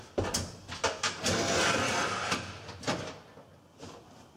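Handling noise from an aluminium stepladder and test equipment: a few knocks and clicks, then about a second of rustling, then a couple of light ticks.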